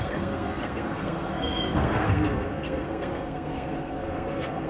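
Inside a VMZ 5298.01 Avangard trolleybus on the move: a steady electric drive whine of several held tones over the low rumble of the running bus, with occasional clicks and rattles and a brief louder rumble about two seconds in.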